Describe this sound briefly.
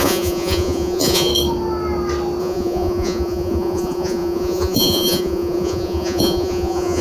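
Metal spoon and fork clinking and scraping against a bowl while eating noodles: about ten separate sharp clinks, a few of them ringing briefly. A steady faint hum runs underneath.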